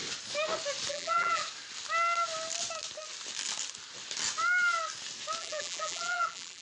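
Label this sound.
animal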